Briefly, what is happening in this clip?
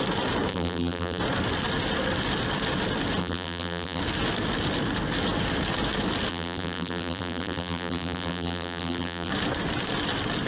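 Rain and tyre noise on a wet road, heard from inside a moving car as a steady hiss.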